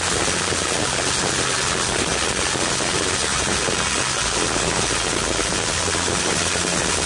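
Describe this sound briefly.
MIG welding arc on aluminium plate, fed with AlMg5 wire at 140 A and 19 V, hissing steadily and evenly throughout, with a low hum underneath.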